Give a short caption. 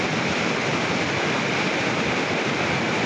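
A river in flood rushing steadily: fast, churning floodwater making a dense, even roar of water noise with no breaks.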